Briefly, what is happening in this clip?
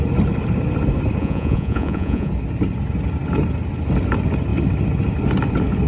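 Wind buffeting the microphone and rolling noise from riding in an open golf cart, with a faint whine that rises and falls as the cart speeds up and slows.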